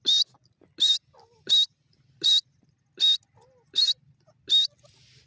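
Grey francolin calling: seven loud, short, high-pitched calls, evenly spaced about three-quarters of a second apart.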